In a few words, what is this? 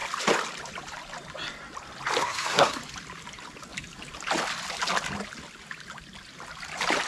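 flowing water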